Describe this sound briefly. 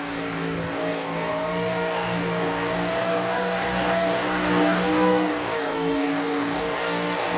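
Supercharged engine of a burnout pickup truck held at high revs through a long burnout, its rear tyres spinning against the pad.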